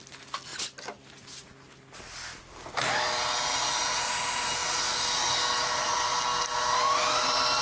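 A few handling clicks, then about three seconds in a router motor starts up suddenly and runs with a steady high whine alongside the cordless drill that turns the router lathe. About seven seconds in, the pitch rises slightly as the drill is sped up for the final smoothing pass.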